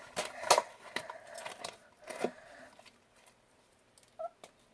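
Fluffy slime being squished and kneaded by hand, giving a few sharp sticky clicks and pops in the first three seconds, then growing quieter.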